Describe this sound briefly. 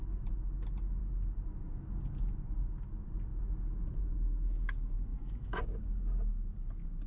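Mitsubishi ASX's 1.3-litre four-cylinder petrol engine and tyre and road noise heard from inside the cabin while driving in city traffic.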